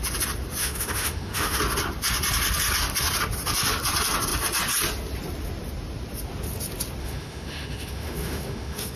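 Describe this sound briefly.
Paintbrush bristles scratching and rubbing acrylic paint onto a stretched canvas, in short runs of strokes.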